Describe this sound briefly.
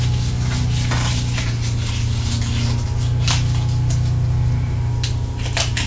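Thin disposable gloves being pulled on and stretched over the hands.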